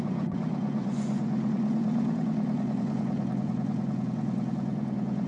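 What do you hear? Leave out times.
Engines of heavy snow-clearing vehicles running steadily.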